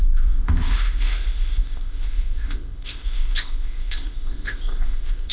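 Close-miked chewing of food: soft wet mouth clicks and smacks about every half second, over a low steady hum.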